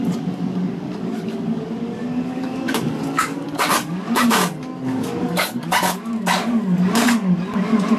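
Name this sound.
engine parts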